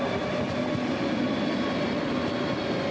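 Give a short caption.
Trenitalia Frecciarossa 1000 electric high-speed train rolling slowly past the platform: a steady rumble of wheels on rail with several high whining tones held over it.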